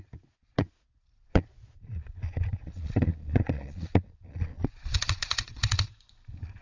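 Three sharp clicks about two-thirds of a second apart, then several seconds of close crackling and rustling, with a dense run of sharp clicks about five to six seconds in: an airsoft player's gun and gear handled on the move around a wooden pallet barricade.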